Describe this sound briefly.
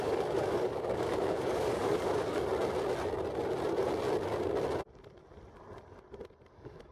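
Steady rushing wind and road noise of a car driving at speed, heard from inside the car.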